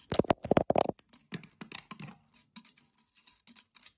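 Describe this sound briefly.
Metal fingernail tips tapping and scratching rapidly on a stainless-steel jar lid, with a few louder knocks.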